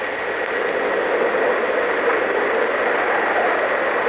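Steady hiss of an old film soundtrack, with one sharp click a little over half a second in.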